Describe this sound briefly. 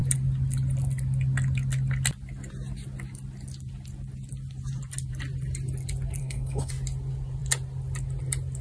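Feral cats chewing and lapping wet cat food off plates, faint small wet clicks scattered throughout.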